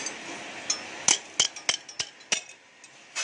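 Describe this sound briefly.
Sharp metal clinks and knocks as a freshly bent flat-steel pole-mounting clamp is worked out of the steel bending die and set down on the steel press bed.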